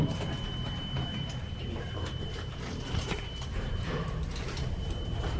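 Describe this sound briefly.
Traction elevator car riding with its doors closed: a low ride rumble under a thin steady high whine.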